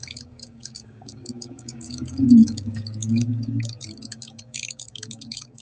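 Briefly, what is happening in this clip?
Fast, continuous typing on a computer keyboard.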